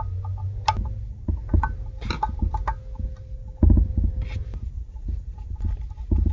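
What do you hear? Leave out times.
Metal parts and hand tools clinking and knocking at irregular intervals, some knocks ringing briefly.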